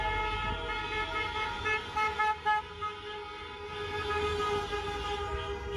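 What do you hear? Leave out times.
Many car horns honking at once, overlapping and sustained in a buzinaço, a mass honk of support from a motorcade, over the low running of car engines.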